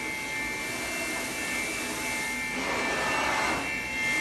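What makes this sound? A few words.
machinery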